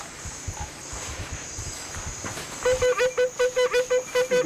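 Crickets chirping steadily in a pulsing high trill. From about two and a half seconds in, a rapid series of short, sharp pitched notes joins them, about five a second, with a few sliding notes near the end.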